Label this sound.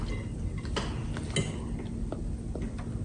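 fork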